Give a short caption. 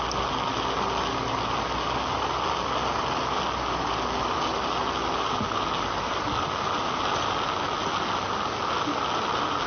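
Stovetop espresso maker on a small wood stove brewing with a steady hiss as coffee pours from its spout into an enamel mug.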